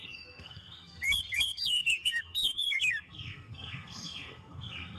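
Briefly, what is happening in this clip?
Oriental magpie-robin (kacer) singing.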